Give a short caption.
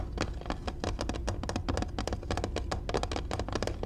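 Long fingernails tapping and scratching on a clear plastic blister pack holding a phone case, close to a clip-on microphone: quick clusters of sharp clicky taps with crinkly plastic scratching.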